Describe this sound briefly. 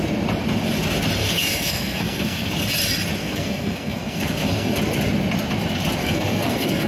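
Tista Express intercity passenger coaches rolling past at close range.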